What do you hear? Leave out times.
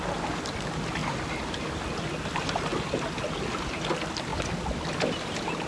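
Wind and choppy lake water lapping at a small fishing boat: a steady noise with a faint low hum under it and scattered light clicks and taps.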